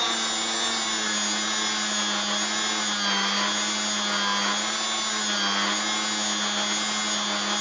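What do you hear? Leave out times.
Bench-mounted rotary tool running at low speed with a felt polishing bob, buffing a stainless steel watch bracelet with polishing compound. A steady motor whine whose pitch dips and recovers a few times.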